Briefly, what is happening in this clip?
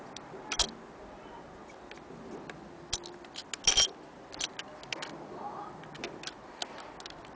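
Irregular metallic clicks and clacks of a 1902 Singer 48K sewing machine's long steel slide plate being slid open and shut by hand, with fingers handling the parts in the shuttle area beneath it.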